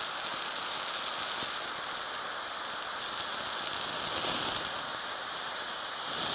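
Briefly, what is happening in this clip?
Tiny blowtorch hissing steadily as its flame plays on a wedge of blue cheese.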